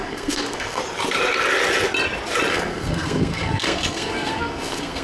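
Light knocks and clicks of hands and a tool on a freshly laid large floor tile as it is set and levelled, with a short scrape about one and a half seconds in.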